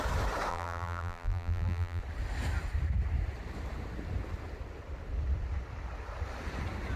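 Wind buffeting the microphone in gusts, with small waves washing up the shingle beach. One wash runs for about a second at the start, and a shorter one comes about two and a half seconds in.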